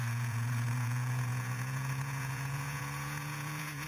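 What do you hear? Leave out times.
Honda CRF450X's single-cylinder four-stroke engine pulling hard up a winding road.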